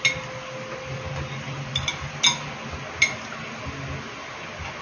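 Metal fork and spoon clinking against ceramic plates and bowls while eating: several light, short clinks with a brief ring, spread over a few seconds.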